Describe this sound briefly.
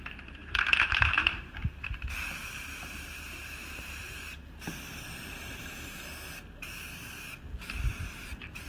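Aerosol spray-paint can hissing as paint is sprayed onto the water surface of a hydro-dip tub, building up the paint film.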